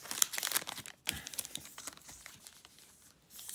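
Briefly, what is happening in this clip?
Foil wrapper of a trading-card pack crinkling and tearing as it is opened by hand, in two spells of dense crackle.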